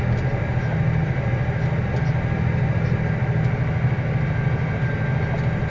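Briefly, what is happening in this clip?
Claas Axion tractor's diesel engine running steadily under load while pulling a disc harrow, heard from inside the cab as a steady low drone.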